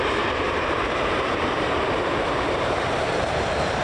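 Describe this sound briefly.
Airliner engines running loud and steady, with whining tones that glide in pitch.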